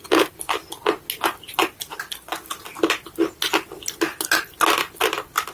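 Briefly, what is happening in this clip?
Close-up crunching and chewing of dry white chalky clay.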